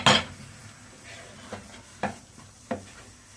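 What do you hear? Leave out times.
Wooden spoon knocking against the side of a pot while stirring thick ragi (finger millet) flour into boiling water to make ragi mudde. The knocks are irregular.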